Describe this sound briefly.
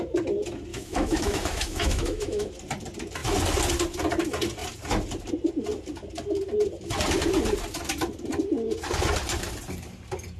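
Racing pigeon cocks cooing in a loft, the low repeated coos of males claiming newly opened nest boxes, with occasional short sharp clatters.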